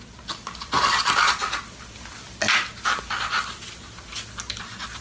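Pages of a glossy photo booklet being turned by hand: paper rustling in a few bursts, with one sharp page flick about halfway through.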